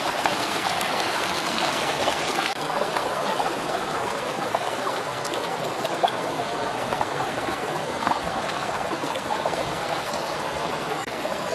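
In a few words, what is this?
stream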